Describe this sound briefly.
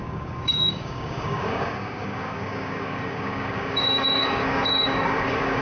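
Zebra induction cooktop's touch control panel beeping as its buttons are pressed to switch it on and set the power.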